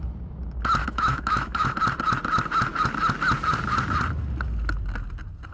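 Airsoft electric rifle (AEG) firing one long full-auto burst of rapid, evenly spaced shots with a motor whine underneath. It starts about half a second in and lasts about three and a half seconds, followed by a few softer clicks and rustles.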